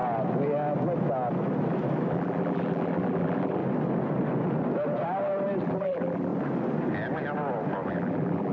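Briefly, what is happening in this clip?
Saturn V rocket engines at liftoff, a steady, dense roar in an old archival recording, with short phrases of a launch commentator's voice over it.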